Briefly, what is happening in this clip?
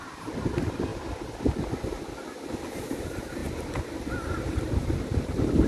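Wind buffeting the phone's microphone.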